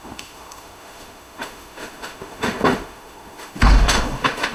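Steel floor jack being worked under a Ford 8.8 rear axle: a few light metal clicks and a scrape, then a loud heavy metal clunk about four seconds in that rattles briefly as the load shifts.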